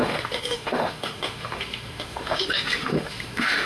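A person drinking from a bottle: a run of soft gulps and small swallowing clicks, quiet and irregular.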